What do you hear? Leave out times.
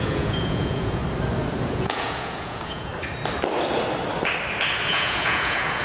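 Table tennis rally: the celluloid/plastic ball clicking off rubber paddles and bouncing on the table, sharp clicks in quick succession.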